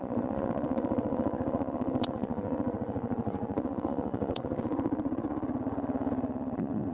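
Kawasaki KLR650's single-cylinder four-stroke engine running steadily at low speed, its even beat heard from the helmet camera, with two sharp ticks partway through.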